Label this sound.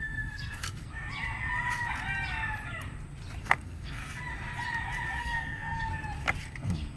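rooster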